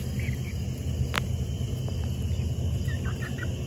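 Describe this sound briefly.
Nine-week-old chickens, young cockerels and a pullet, giving short, high peeps every so often as they forage, over a steady low background noise.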